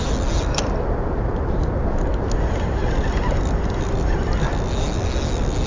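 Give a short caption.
Wind buffeting the camera microphone: a steady low rumble that swells and eases unevenly, with a few sharp clicks here and there.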